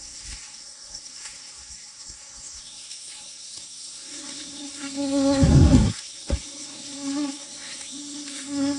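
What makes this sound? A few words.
flying insect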